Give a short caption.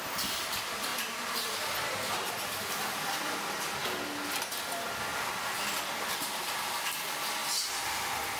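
Automatic food vacuum packaging machine running: a steady mechanical clatter with frequent sharp clicks and clacks from its moving parts.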